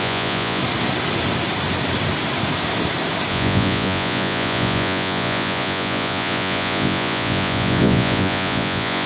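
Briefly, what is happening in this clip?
Kempty Falls waterfall.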